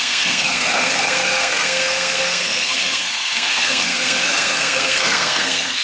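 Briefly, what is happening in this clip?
DeWalt cordless drill with an 8 mm bit boring bolt holes through a wooden headboard post.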